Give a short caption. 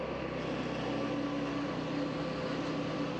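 Motorcycle engine running steadily under way.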